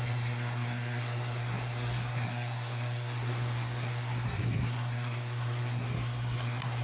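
Small portable USB air-cooler fan with mist humidifier running steadily: a constant low hum with airy noise. Brief handling knocks come about four seconds in, and a few light clicks near the end as its control buttons are touched.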